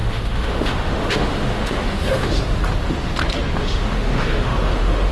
Ascolto il tuo cuore, città, I listen to your heart, city, Chapter CXXXII - Second far soundwalk and soundtraintrip with break in the time of COVID19: Soundwalk
"Second far soundwalk and soundtraintrip with break in the time of COVID19": Soundwalk
Chapter CXXXV of Ascolto il tuo cuore, città. I listen to your heart, city
Thursday, October 8th 2020, five months and twenty-seven days after the first soundwalk (March 10th) during the night of closure by the law of all the public places due to the epidemic of COVID19.
This path is part of a train round trip to Cuneo: I have recorded only the walk from my home to Porta Nuova rail station and the train line to Lingotto Station. This on both outward and return
Round trip where the two audio files are joined in a single file separated by a silence of 7 seconds.
first path: beginning at 6:55 a.m. end at 7:25 a.m., duration 29’35”
second path: beginning at 5:32 p.m. end al 5:57 p.m., duration 24’30”
Total duration of recording 00:54:13
As binaural recording is suggested headphones listening.
Both paths are associated with synchronized GPS track recorded in the (kmz, kml, gpx) files downloadable here: